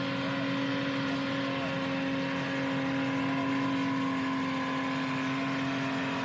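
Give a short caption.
Car engine held at steady high revs during a burnout, the rear tyres spinning and smoking on the skid pad.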